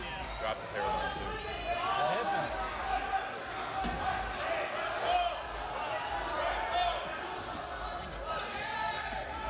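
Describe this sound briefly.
Voices and shouts of players echoing in a large gymnasium, with occasional sharp thuds of dodgeballs striking the hardwood floor.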